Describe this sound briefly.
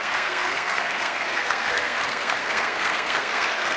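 Large audience applauding steadily and loudly for the whole stretch.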